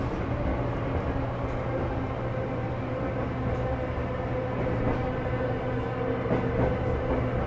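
Tokyo Metro subway train heard from inside the car while running: a steady rumble with an even hum and a few light clicks.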